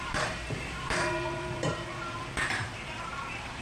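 Metal spatula stirring in a metal kadhai, striking the pan four times with short ringing clanks, the second the loudest, over the faint sizzle of tomatoes and curry leaves frying in oil.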